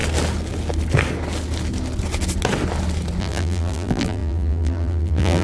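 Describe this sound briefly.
Hands squeezing and crumbling powdered gym chalk: a run of soft crunches and sharp crackles as the chalk breaks and compresses, over a steady low hum.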